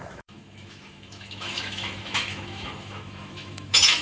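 Stainless steel kitchenware handled on a stone countertop, with a sharp metallic clank about four seconds in, over a low steady hum.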